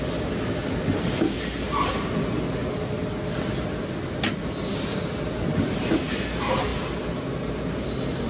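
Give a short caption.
Three-station thermoforming machine running.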